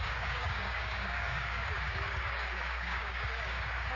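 Audience applauding steadily, with voices calling out through the clapping.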